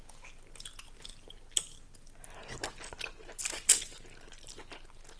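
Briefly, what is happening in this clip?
Close-miked chewing and lip smacking on a saucy seafood boil of shrimp and king crab meat.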